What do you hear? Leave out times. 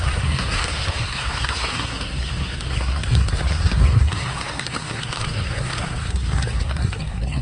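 Water splashing and churning as a dense school of orange-tail carp thrash at the surface, with many small splashes.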